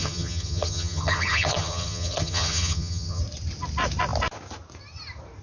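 A few short bird calls over a low steady rumble, with a sharp click about two and a half seconds in. The rumble stops abruptly about three-quarters of the way through, leaving only faint sound.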